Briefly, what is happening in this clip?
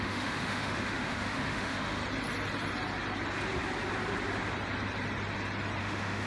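Vertical ultrasonic vial washing machine running: a steady mechanical whir over a low hum.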